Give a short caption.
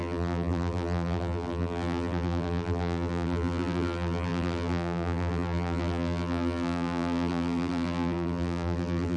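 Dirt late model race car's V8 engine running at low track speed, heard from inside the cockpit, its note rising and falling through the corners.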